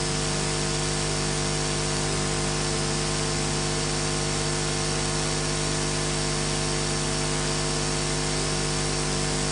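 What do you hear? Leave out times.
Steady electrical hum over a layer of hiss: the background noise of the recording system, with no speech.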